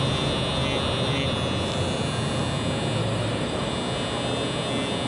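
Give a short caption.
Permanent makeup machine pen buzzing steadily while its needle draws hairstroke eyebrow lines on practice skin, a constant motor hum with a high whine whose pitch shifts slightly a few times.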